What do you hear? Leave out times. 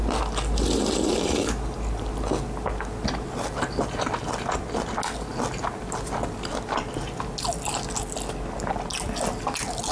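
Close-miked eating sounds: chewing and mouth clicks of ramen and kimbap, with a few louder slurps.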